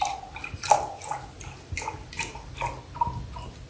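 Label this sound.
milk carton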